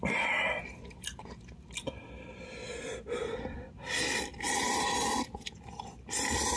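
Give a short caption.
A person eating instant cup ramen.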